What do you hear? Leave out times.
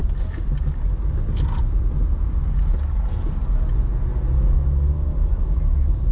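Car driving on a city road: a steady low rumble of engine and tyres, with scattered small clicks and rattles.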